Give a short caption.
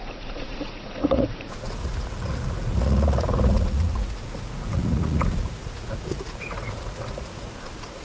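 Underwater sound on a freediver's camera.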